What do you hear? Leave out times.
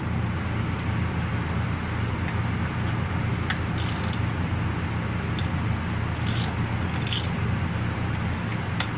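Hand socket ratchet clicking in short spurts as bolts on an automatic transmission's valve body are worked. A steady low hum runs underneath.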